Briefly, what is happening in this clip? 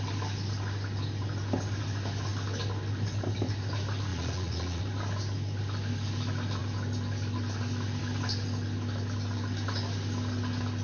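Steady low electrical-sounding hum over a constant hiss of room noise.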